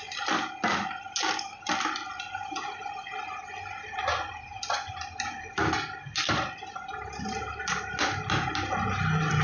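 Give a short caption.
A metal ladle clinks and scrapes against a cooking pan as noodles are stirred, giving many sharp, irregular knocks over a steady hum.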